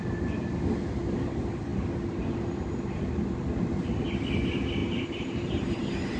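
A double-deck electric train stands at the platform with a steady hum and rumble and a constant low tone. About four seconds in comes a brief higher warbling sound.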